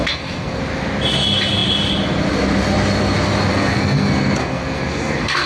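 Tyre-changer machine's turntable motor running for about three seconds while an old tyre is worked off an alloy rim, with a brief high squeal as it starts. Sharp metal knocks from the steel tyre lever come just after the start and again near the end.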